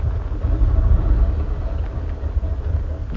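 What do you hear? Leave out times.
Boat's outboard motor running, a steady low rumble.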